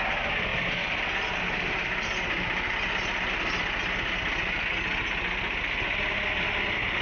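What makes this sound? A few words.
tractor engine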